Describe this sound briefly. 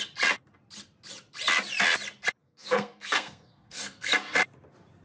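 Wood chisel being struck over and over, chopping a row of mortises into a wooden rail.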